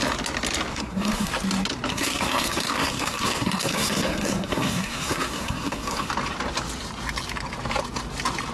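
Paper fast-food bags and wrappers rustling and crinkling as food is unpacked, with scattered sharp crackles and taps.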